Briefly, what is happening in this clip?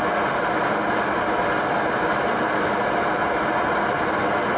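Metal lathe running with the power feed engaged while its tool takes a finish facing cut across a metal block held in a four-jaw chuck: a steady, even mechanical whir and hum.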